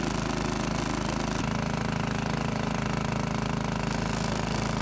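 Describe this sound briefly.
Toro Power Max 828 two-stage snowblower running steadily under load as it clears heavy, wet snow, its engine and auger churning together.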